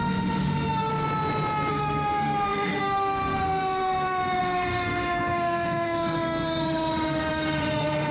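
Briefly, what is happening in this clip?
Fire truck siren winding down.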